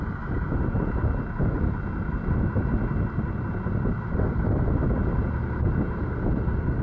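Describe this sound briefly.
Wind buffeting the microphone over the steady running of a military 6x6 truck's diesel engine.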